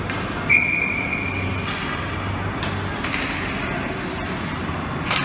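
A hockey puck hitting the metal goal post: a sharp clank about half a second in that rings on as one clear ping and fades over about two seconds, over steady ice-rink hum. A second sharp knock of stick or puck comes near the end.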